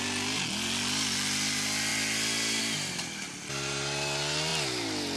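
Small vehicle's engine note running steadily, dropping away briefly about three seconds in, then picking up again and revving up and down near the end.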